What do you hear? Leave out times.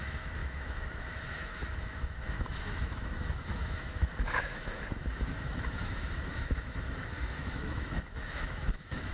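Grady-White powerboat under way: wind rushing over the microphone and water rushing past the hull, with a steady engine drone underneath.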